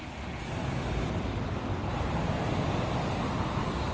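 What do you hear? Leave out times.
City road traffic noise: a steady rumble of vehicles going by on a multi-lane street.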